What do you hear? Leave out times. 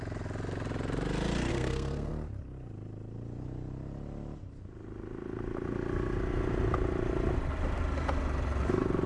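AJP PR7 adventure motorcycle's single-cylinder engine working on a dirt road.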